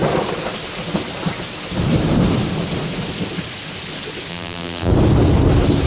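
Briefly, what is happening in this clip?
Steady heavy rain with thunder.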